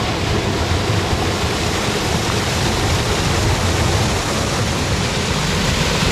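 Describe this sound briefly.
Small cascading waterfall splashing into a rock pool.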